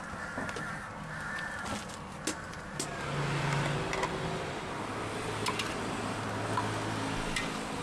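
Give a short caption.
Busy street ambience: a motor vehicle engine running past.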